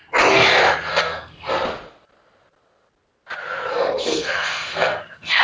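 A woman breathing hard after push-ups to exhaustion: several heavy, breathy exhales, one long one in the middle.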